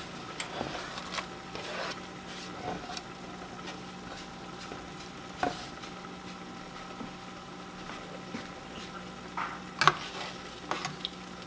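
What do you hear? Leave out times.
Chicken broth boiling in a stainless steel pot, with shredded chicken being scraped off a wooden cutting board into it, over a faint steady hum.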